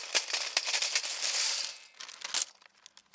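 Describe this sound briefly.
Raw dried pani poori discs poured from a plastic packet into a steel bowl: the packet crinkles and many small, hard pieces clatter onto the metal.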